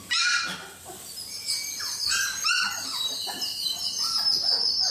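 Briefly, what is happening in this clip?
A litter of young puppies giving many overlapping high-pitched squeaks and whines.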